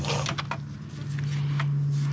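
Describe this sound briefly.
Small metal clicks and clinks of a hand wrench working the upper mounting bolt of a motorcycle radiator guard bracket.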